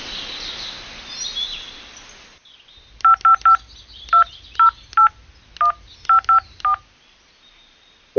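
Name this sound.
birds, phone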